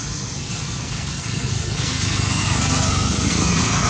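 A motor vehicle's engine running nearby, a steady low rumble that grows louder about halfway through as it comes closer.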